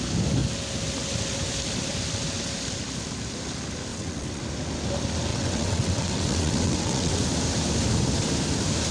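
Motorbike riding through shallow floodwater: the engine running under a steady rush of water thrown up by the tyres, growing a little louder about halfway through.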